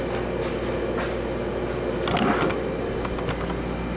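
Camera being handled and moved, a brief rustle about halfway through and a few light clicks, over a steady mechanical hum from the shop.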